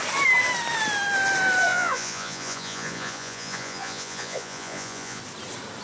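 Alaskan Malamute puppy giving one long whine, slightly falling in pitch and lasting under two seconds, about half a second in.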